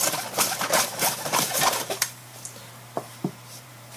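Paper raffle slips rustling as a hand stirs and rummages through them inside a baseball cap. The rustling stops about two seconds in, followed by a few faint clicks and a sharper tick near the end as a slip is drawn.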